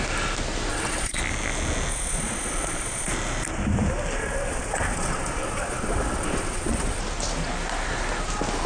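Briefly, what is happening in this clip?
Outdoor ambience in falling wet snow.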